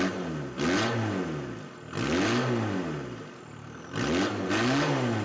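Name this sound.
diesel engine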